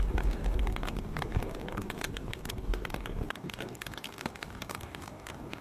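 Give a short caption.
Pieces of meat sizzling with maple syrup in a frying pan over an open wood fire: a steady hiss full of dense crackles and pops.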